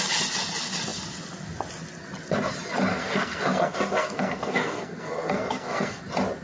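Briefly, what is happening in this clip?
Hot caramelized sugar hissing and sizzling as it pours into simmering milk.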